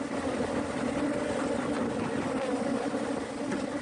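Steady hum of a honeybee colony buzzing over the open hive's frames.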